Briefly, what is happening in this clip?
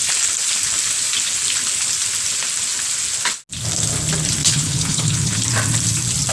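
Breaded shrimp frying in hot oil in a frying pan: a steady sizzle with crackles and occasional clicks.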